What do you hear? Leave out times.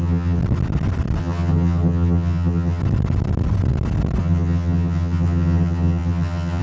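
Wind buffeting the microphone, with road noise, on a moving bicycle during a ride: a loud, steady low rumble with no breaks.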